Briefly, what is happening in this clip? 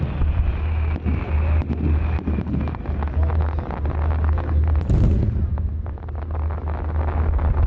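Fireworks display: a rapid, continuous series of aerial shell bursts banging and crackling over a steady low rumble.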